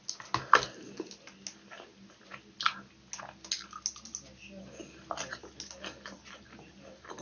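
Close-up eating: chewing and small mouth noises, with a metal fork now and then clicking against the bowl. The sounds are quiet and irregular, with the sharpest clicks in the first second and about three seconds in.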